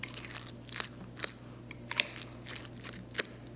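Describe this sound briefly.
A metal fork stirring and mashing chunky guacamole (diced avocado, onion and tomato) in a glass bowl.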